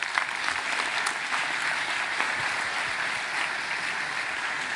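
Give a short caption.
Audience applauding: a dense, steady clapping that starts abruptly a moment in and keeps up without letting off.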